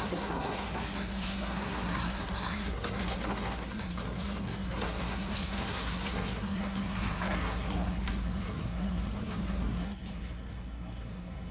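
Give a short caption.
Tracked hydraulic excavators running steadily while handling demolition rubble: a constant engine drone with repeated clatter and scraping of brick and timber debris as the bucket and grab dig and drop it.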